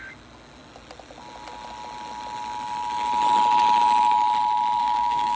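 Emergency Alert System two-tone attention signal from a clock radio's speaker: a steady paired tone that starts about one and a half seconds in and swells louder, heralding a severe thunderstorm warning broadcast. A short beep sounds right at the start, and a faint hiss of FM static lies underneath.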